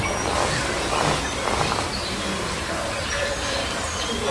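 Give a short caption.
Young giant pandas chewing bamboo leaves, with soft crackling and crunching as the leaves are bitten and handled, against faint outdoor noise and a few faint bird chirps.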